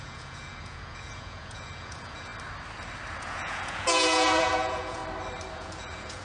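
Approaching diesel freight locomotive running with a steady low rumble. About four seconds in it sounds one short, loud blast on its multi-chime air horn, which fades away within about a second.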